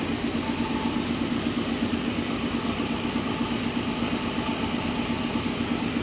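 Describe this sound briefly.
An engine running steadily at idle, a low, even hum with a fast flutter.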